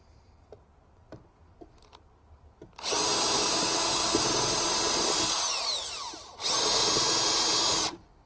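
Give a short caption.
Cordless drill-driver running in three bursts as screws are driven into a new plywood deck panel.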